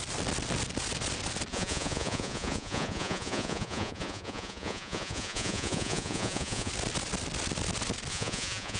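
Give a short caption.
Wind buffeting the microphone of a helmet camera on a moving motorcycle: a loud, crackling rush that swells and eases.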